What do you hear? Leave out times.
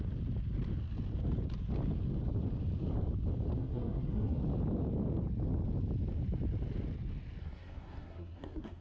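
Wind buffeting a GoPro's microphone over the rolling noise of a Yeti SB5 mountain bike's tyres on a dirt trail, a loud steady rumble with a few small clicks and rattles.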